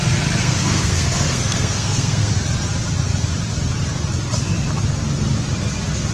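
Steady low rumble of outdoor background noise, broken by a brief dropout to silence just after the start.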